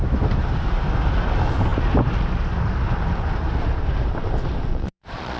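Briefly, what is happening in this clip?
Car driving on a rough, muddy dirt road: a steady rumble of tyre, road and engine noise with wind buffeting the microphone.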